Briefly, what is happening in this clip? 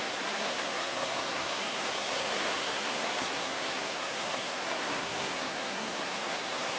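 Waves breaking and washing over a rocky basalt shore, heard as a steady hiss of surf.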